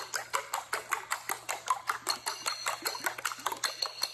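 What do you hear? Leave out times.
Raw eggs beaten with a metal spoon in a white ceramic bowl.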